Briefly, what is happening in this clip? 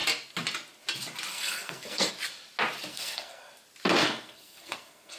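Aluminium porthole frame parts and the glass pane being handled and set down.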